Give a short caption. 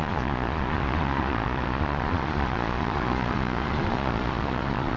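Steady city traffic noise, with a few sharp bangs of fireworks bursting in the distance.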